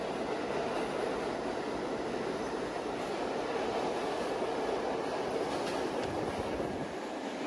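R32 subway train pulling out of an underground station, its cars rolling past the platform with a steady rumble of steel wheels on rail. The rumble eases slightly near the end as the last car heads into the tunnel.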